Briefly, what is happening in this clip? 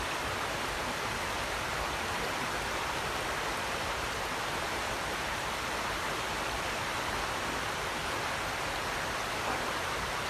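Shallow, rocky creek running over and around stones: a steady, unbroken wash of flowing water.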